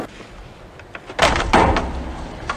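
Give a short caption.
Several flat-screen televisions toppling off their display stands and hitting the floor: a run of heavy thuds and clatters.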